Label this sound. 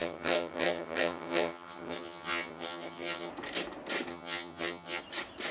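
ratchet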